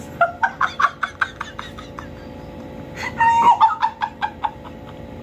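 A man laughing hard in quick, short, cackling bursts, in two runs, the second starting about two and a half seconds in.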